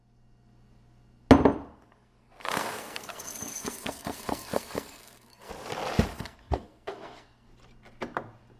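Dry ring-shaped oat cereal poured from a box into a ceramic bowl, a dense rattle of small clicks lasting about three seconds. A sharp knock comes before the pour and a few more knocks follow it.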